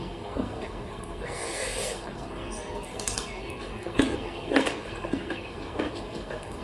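Raw cucumber being bitten and chewed: a few short, crisp crunches, the two loudest a little after the middle, amid soft mouth noises.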